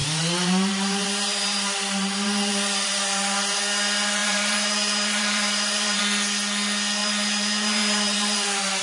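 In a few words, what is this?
orbital sander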